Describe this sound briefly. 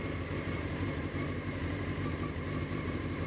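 1991 Honda CBR600F's 600 cc inline-four engine idling steadily.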